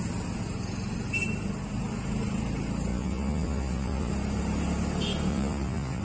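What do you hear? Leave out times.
Busy street traffic: the engines of auto-rickshaws and motorbikes run steadily, and short horn beeps sound several times.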